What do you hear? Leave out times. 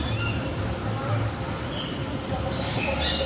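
A steady, high-pitched insect chorus.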